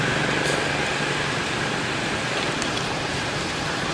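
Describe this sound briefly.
Outdoor background of indistinct voices and a steady wash of road traffic noise.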